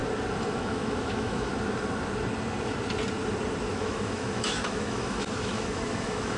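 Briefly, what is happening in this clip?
Steady mechanical hum, with a few brief clicks and knocks as metal-cased hybrid battery modules are handled and lifted out.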